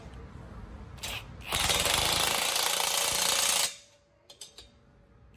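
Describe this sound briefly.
Cordless impact driver hammering a bolt tight through a socket into the steel frame of a patient lift base, in two bursts.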